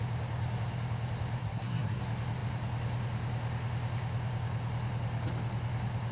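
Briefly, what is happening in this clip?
Fire truck's diesel engine idling steadily, a loud, even low rumble.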